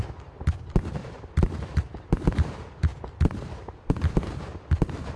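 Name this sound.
firework cake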